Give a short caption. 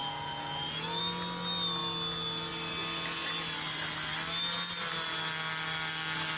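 Brushless electric motor and propeller of an RC model Cessna 152 taxiing.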